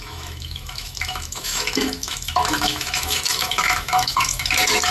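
Battered cauliflower pieces frying in hot oil in a kadhai: a crackling, spattering sizzle that starts faint and grows louder over the seconds, as the light-golden pieces are scooped out with a metal slotted skimmer.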